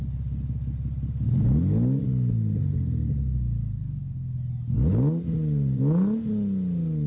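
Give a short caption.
Naturally aspirated Mk4 Toyota Supra's 2JZ straight-six starting up and settling into a steady fast idle, heard at the exhaust. Later it idles lower and is revved in about four quick throttle blips that rise and fall in pitch.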